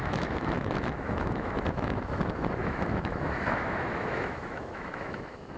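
Wind buffeting the microphone of a bicycle-mounted camera, with tyre rumble and rattles from riding a gravel towpath. It grows quieter from about two-thirds of the way in as the bike slows to a stop.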